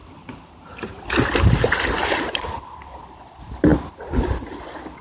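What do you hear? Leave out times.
Water splashing and sloshing around a kayak as it is tipped over and rolled back upright in shallow water.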